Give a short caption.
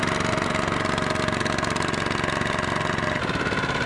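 Kubota walking tractor's single-cylinder diesel engine running steadily under load as it hauls a loaded trailer and its lugged wheels churn through deep mud, its note shifting a few times.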